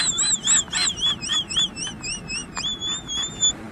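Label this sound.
chirping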